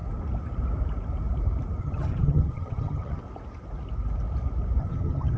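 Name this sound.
de-icer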